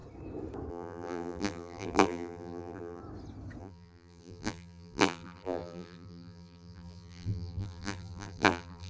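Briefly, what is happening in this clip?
Cricket ball and bat in side-arm throwdown practice.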